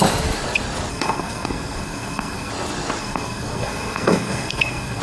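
Tennis balls being hit with a racket and bouncing on a hard court: a string of sharp pops at irregular intervals, the loudest about four and five seconds in.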